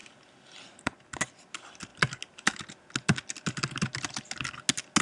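Computer keyboard being typed on: a run of quick, irregular key clicks as a short command is typed into a terminal, starting about a second in.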